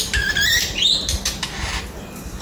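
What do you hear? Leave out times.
Pet budgerigars chirping and chattering.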